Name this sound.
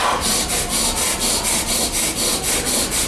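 breathing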